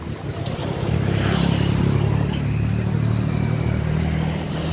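A motor vehicle's engine running close by, a steady low note that comes up about a second in and holds.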